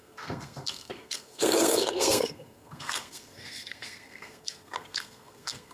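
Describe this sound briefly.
Close-up eating sounds.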